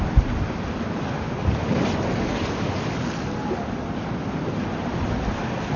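Gale-force wind buffeting the microphone over a steady rush of rough sea and waves, with a few low thumps in the first second.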